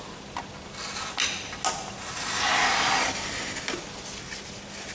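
A factory label being picked at and peeled off a car's painted door pillar: a few sharp clicks and taps, and a short rasping scrape of the sticker coming away about halfway through.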